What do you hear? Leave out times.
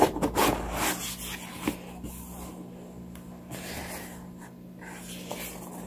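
Hardcover book handled and turned over in the hands.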